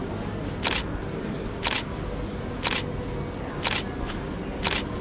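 Camera shutter clicking five times, evenly about once a second, each a short sharp snap, over a steady background noise.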